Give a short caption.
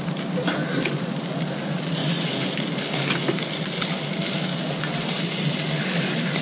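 Butter-basted Balmain bugs (slipper lobsters) sizzling on a barbecue grill.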